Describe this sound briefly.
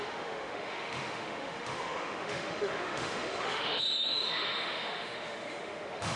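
Voices of spectators and players calling and shouting in a reverberant sports hall, with several sharp thumps of a volleyball being struck during a rally.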